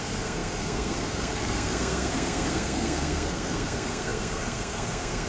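Loaded Mitsubishi Canter dump truck's diesel engine working under load, a steady noisy drone with hiss over it and a low rumble that swells about two seconds in.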